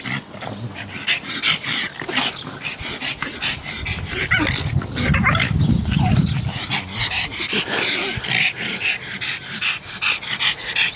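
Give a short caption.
Two pugs play-fighting, making pig-like grunting and snorting noises in quick, irregular succession.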